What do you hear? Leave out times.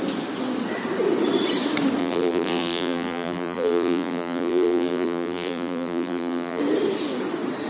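A flock of rock pigeons cooing, many low coos overlapping one another in a steady run.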